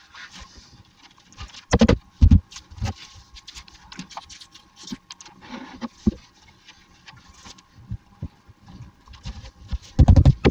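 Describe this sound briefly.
Knocks and clatter of glued MDF drawer panels being handled and pushed together.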